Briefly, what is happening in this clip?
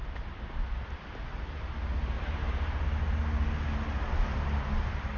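Outdoor background of wind rumbling on the microphone.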